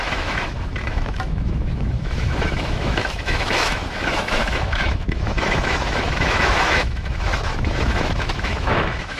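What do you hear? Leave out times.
Wind buffeting the microphone of a camera carried by a downhill skier, a steady deep rumble, with the hiss of skis sliding and carving over packed snow swelling and fading several times.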